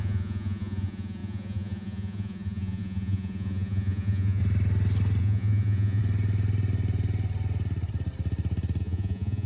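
Side-by-side utility vehicle's engine running steadily with a fast, even pulse as it drives off, easing slightly near the end.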